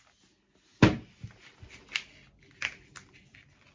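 A single thump about a second in, then a few light clicks and taps as the plastic parts of an electric breast pump are handled and set down.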